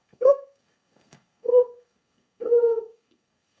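Small dog giving three short calls, the last one a little longer.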